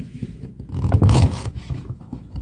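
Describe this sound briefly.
Kitchen knife slicing peeled carrots into thick rounds on a wooden cutting board.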